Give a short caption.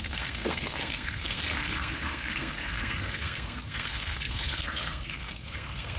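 Water running from a garden hose and splashing over a plastic toy excavator and the wet ground as it is rinsed off, a continuous pouring and trickling.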